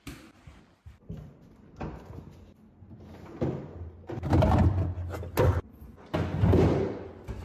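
A refrigerator door being opened and shut while drinks are taken out: a few sharp clicks and knocks, with noisy rustling handling sounds in the second half.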